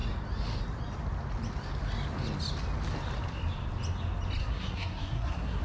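Birds chirping and calling, in scattered short notes, over a steady low rumble.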